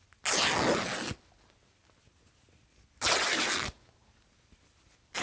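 A printed quilting-fabric panel being torn by hand along pre-cut notches into strips: three quick rips, each under a second, the third just starting near the end.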